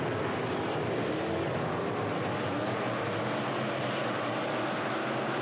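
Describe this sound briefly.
A field of IMCA sport modified dirt-track race cars racing together, many V8 engines running hard at once, their pitches rising and falling as the cars accelerate down the straights and lift for the turns.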